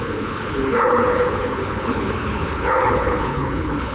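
Two short animal calls, about two seconds apart, over a steady low outdoor background noise.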